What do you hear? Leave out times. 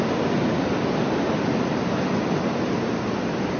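Ocean surf breaking on a sandy beach, a steady loud rush with wind buffeting the microphone.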